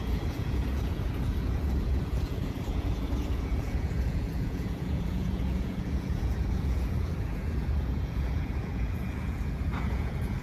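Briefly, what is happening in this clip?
Covered grain hopper cars of a freight train rolling past, a steady rumble of steel wheels on the rails.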